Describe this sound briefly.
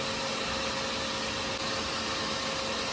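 Steady sizzling of onions and spice paste frying in hot oil in a large kadai, over a constant low hum.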